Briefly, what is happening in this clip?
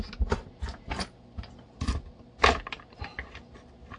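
Irregular clicks and taps of hard plastic and metal being handled: a Streamlight TLR-1 HL weapon light, its broken latch shimmed, being fitted to a pistol's rail.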